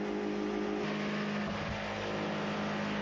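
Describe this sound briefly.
Engines running steadily.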